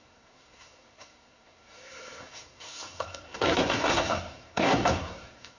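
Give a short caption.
A plastic soda bottle gripped and handled by hand inside a microwave oven.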